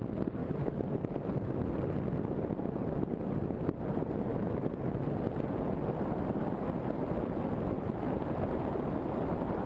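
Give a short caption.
Steady wind noise buffeting the microphone of an RC airplane's onboard FPV camera in flight, with no distinct motor tone.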